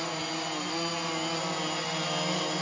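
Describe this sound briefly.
DJI Phantom quadcopter's four propellers whirring in flight, a steady buzzing whine whose pitch wobbles briefly a few times as the motors change speed.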